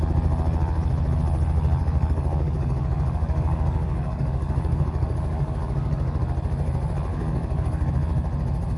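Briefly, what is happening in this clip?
Robinson R44 light helicopter running on the ground, its rotor turning: a steady, fast rotor beat over a low engine drone.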